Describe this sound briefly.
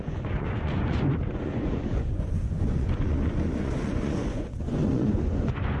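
Wind buffeting an action camera's microphone during a fast descent on snow, with the hiss of skis or a snowboard scraping over packed snow swelling and fading through the turns.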